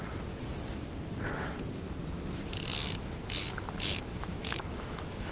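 Lamson Liquid fly reel ratcheting in four short bursts, starting about two and a half seconds in, while a hooked carp is being played on the fly rod.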